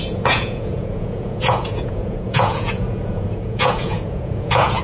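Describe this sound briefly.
Knife chopping unripe green mango.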